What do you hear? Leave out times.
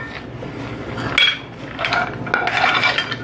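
Clam shells clinking and a spatula scraping and tapping as stir-fried clams and rice noodles are slid from a nonstick pan onto a ceramic plate: a run of short, sharp clinks and knocks.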